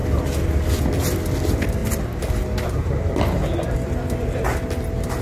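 Outdoor background of a steady low rumble with a faint hum, broken by a few short, sharp knocks, the loudest about two-thirds of the way in.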